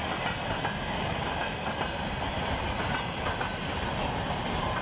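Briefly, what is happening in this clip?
Freight train of empty flatcars rolling past, its wheels running steadily over the rails.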